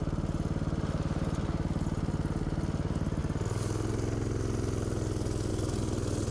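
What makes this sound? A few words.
small engine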